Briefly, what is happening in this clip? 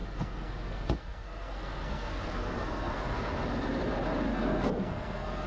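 Steady diesel engine running. For most of it, this is a Case IH Steiger 9350 articulated four-wheel-drive tractor pulling a cultivator across a field.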